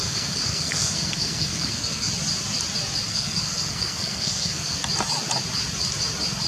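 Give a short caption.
An insect, cricket-like, chirping steadily.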